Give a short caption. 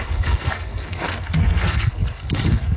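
Footsteps crunching on a gravel path over a low wind rumble on the microphone.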